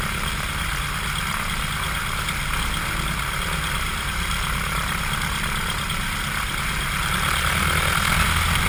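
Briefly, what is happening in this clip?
Cessna 150's Continental O-200 four-cylinder engine and propeller running at low taxi power, heard from outside the cabin close to the propeller.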